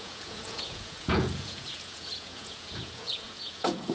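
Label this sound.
logs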